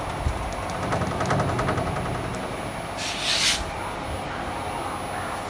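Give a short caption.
Syil X5 CNC mill's spindle head jogging down along the Z axis under handwheel (MPG) control.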